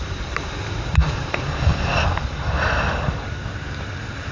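Off-road vehicle engine running low and steady, with wind on the microphone, a few light clicks and one sharp knock about a second in.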